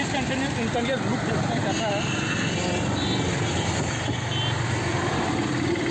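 Street traffic with car and motorbike engines passing, and indistinct voices in the first half; the engine rumble is strongest in the second half.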